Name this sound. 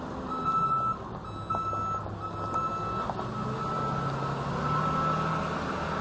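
reversing alarm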